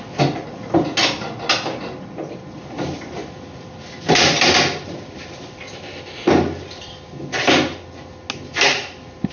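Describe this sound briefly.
A Side Track folding metal saw table being handled and set up on sawhorses: scattered knocks, clunks and rattles of its metal frame and rails.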